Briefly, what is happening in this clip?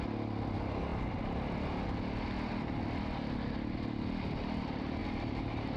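Yamaha dirt bike engine running as the bike is ridden, heard loud from on the bike, its pitch rising and falling with the throttle.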